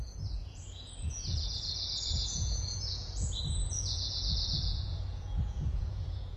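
Birds singing in short, trilled phrases over low, uneven thudding like a heartbeat and a steady low hum.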